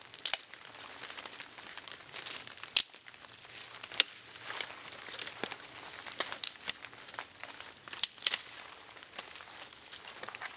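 Small dead twigs being snapped off a tree by hand: irregular sharp snaps and crackles, a few much louder than the rest, over the rustle of branches.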